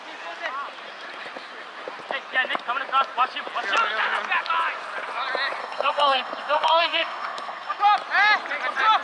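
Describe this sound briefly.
Soccer game on a grass field.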